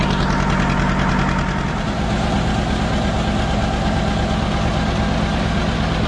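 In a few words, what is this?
tractor engine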